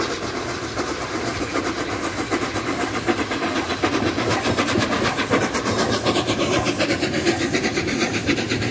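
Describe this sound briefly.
A long passenger train of coaches running past close by: a steady rumble of wheels with clickety-clack over the rail joints.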